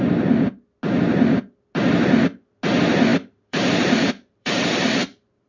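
RENPHO white noise sound machine playing six short bursts of white noise, about one a second with silent gaps, as it steps through its different white noise frequencies. The later bursts carry more high hiss.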